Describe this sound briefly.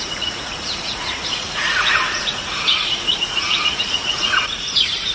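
Forest ambience: birds chirping and trilling over a steady hiss.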